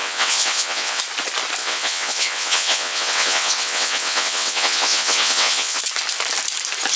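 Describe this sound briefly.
Heavy rain pattering, mixed with an egg sizzling as it fries in butter on a cast-iron sizzling plate.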